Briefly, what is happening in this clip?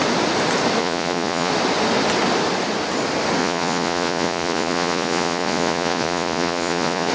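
Waterfall on the River Twiss rushing steadily.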